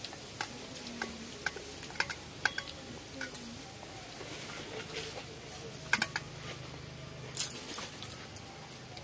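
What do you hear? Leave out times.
Hand-eating sounds: scattered small clicks and taps as fingers mix water-soaked rice in steel bowls.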